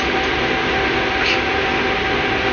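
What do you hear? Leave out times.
A steady mechanical hum with a few held tones in it.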